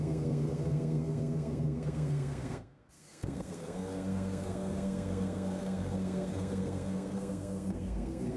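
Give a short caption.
LPG-fired pyrophone (flame organ) pipes sounding a series of long, held low notes with strong overtones over a rushing hiss of burning gas, each note bending in pitch as it starts and stops.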